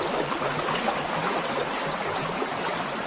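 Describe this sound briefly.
A shallow forest stream running over rocks.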